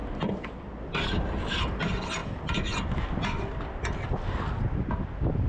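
Irregular scraping and rubbing handling noise, with clusters of short scrapes coming every fraction of a second from about half a second in, over a steady low wind rumble on the microphone.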